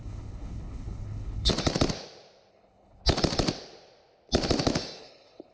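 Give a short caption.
Palmetto State Armory AK-103 rifle firing 7.62x39 rounds, each shot a sharp crack with an echo.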